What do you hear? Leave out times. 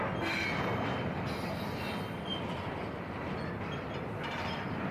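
Union Pacific intermodal freight train rolling past.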